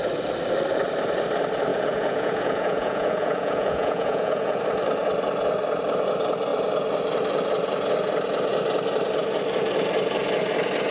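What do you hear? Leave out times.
Scale RC trucks running: a steady engine-like drone, with slight slow rises and falls in pitch.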